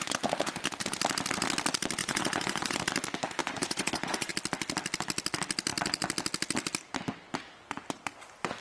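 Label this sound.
paintball marker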